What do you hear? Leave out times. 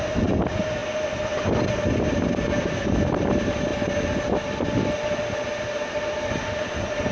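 Electric tourist train running, heard from on board.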